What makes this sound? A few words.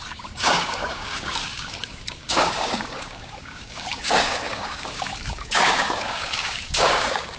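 water splash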